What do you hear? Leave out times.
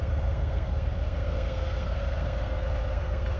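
Compact tractor's diesel engine running steadily at idle, with a strong low throb and a steady hum.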